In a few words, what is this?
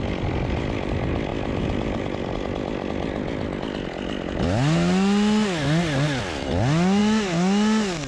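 chainsaw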